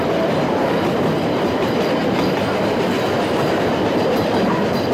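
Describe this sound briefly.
A narrow-gauge steam train running, heard from aboard an open-sided carriage: a loud, steady rumble and clatter of the carriage wheels on the rails.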